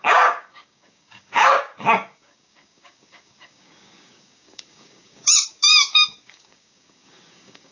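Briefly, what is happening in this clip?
Welsh corgi barking in quick pairs and triplets, about a dozen sharp barks with short pauses between the groups, excited at a rubber duck held out to him.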